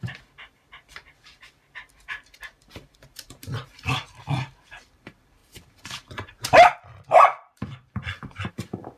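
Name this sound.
dog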